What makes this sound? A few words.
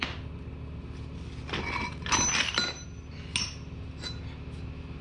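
impact tool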